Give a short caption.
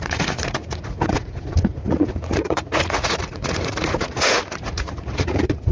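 Dry pantry goods, red lentils and small pasta, rattling and pattering as they are poured into clear plastic storage containers. Packaging crinkles and plastic lids and containers click and knock, in irregular bursts.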